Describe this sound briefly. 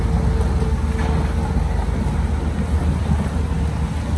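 Diesel engine of heavy construction machinery running steadily at a low drone. Scattered sharp clanks sound over it.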